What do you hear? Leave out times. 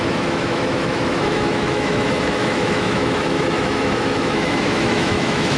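Case IH combine with a corn head harvesting standing corn.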